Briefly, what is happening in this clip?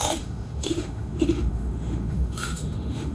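Close-up eating sounds: chewing and wet mouth smacks while eating rice and orek tempe by hand.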